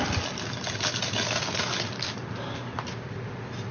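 Cellophane wrapper of a baseball card pack crinkling and crackling as it is torn open by hand, busiest in the first two seconds, then thinning to faint rustles and clicks.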